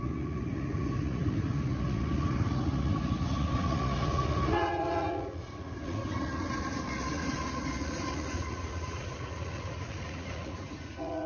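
Union Pacific diesel freight locomotive passing close by with a heavy rumble and wheel clatter, sounding one short chorded horn blast about four and a half seconds in. Near the end, a second train's horn sounds briefly, followed by quieter, steady ringing from a grade-crossing bell.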